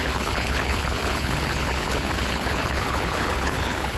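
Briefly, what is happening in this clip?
Steady light rain falling: an even hiss with many small drop ticks.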